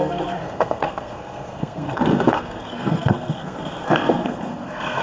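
Hands digging and rummaging through loose garden soil, with short, irregular scrapes and rustles.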